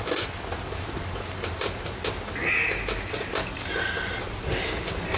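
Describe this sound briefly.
Screwdriver tightening the screws that fix a record player's turntable mechanism to its motor board: faint scattered clicks and short scrapes.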